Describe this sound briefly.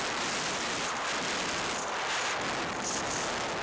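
Steady loud rush of wind and airframe noise on board a small aircraft in flight, with no distinct engine note standing out.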